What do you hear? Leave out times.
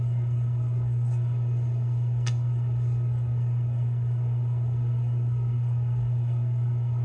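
A steady low hum, with a couple of faint clicks.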